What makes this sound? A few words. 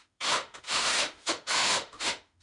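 trowel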